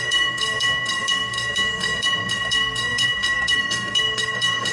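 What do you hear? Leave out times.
Electric-bell level-crossing signal ringing steadily.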